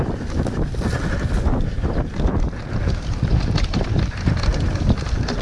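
Wind buffeting the microphone of a mountain bike's action camera during a fast descent, over the steady rumble of knobbly tyres on bumpy grass singletrack and irregular knocks and rattles from the bike and its suspension.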